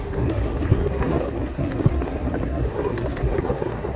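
Riding noise from a mountain bike rolling along an asphalt road: a steady low rumble of tyres and wind on the phone's microphone, with a faint crackle and small scattered ticks.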